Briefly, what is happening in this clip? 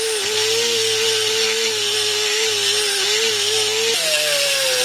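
Die grinder with a pointed rotary burr grinding down a fresh weld on a steel kickstand.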